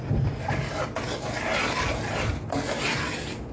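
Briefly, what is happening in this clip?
Steel spoon stirring and scraping around a stainless steel bowl of melted sugar caramel with ghee just added, with two sharp clinks of spoon on bowl.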